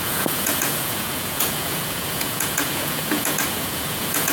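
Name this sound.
computer mouse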